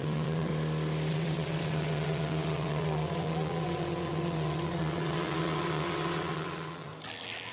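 Outboard motor of a small inflatable boat running under way at a steady pitch, cutting off suddenly about six and a half seconds in. A loud rushing hiss follows.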